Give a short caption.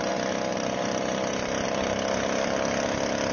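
Small boat engine running steadily, driving a fibreglass skiff along the river, its pitch edging up slightly over the stretch.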